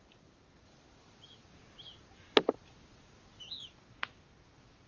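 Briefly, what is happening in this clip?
Bearded capuchin monkeys pounding palm nuts with heavy stone hammers on a sandstone anvil.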